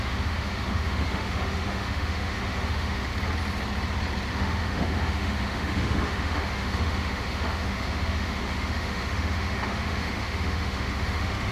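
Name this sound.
diesel train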